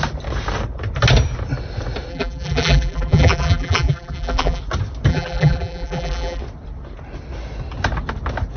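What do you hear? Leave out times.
Irregular clicks, knocks and light rattles of parts and tools being handled during hand work on a car's gear shift assembly.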